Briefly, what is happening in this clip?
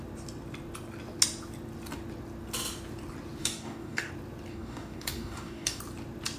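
Close-up eating sounds of a person chewing jjajangmyeon noodles.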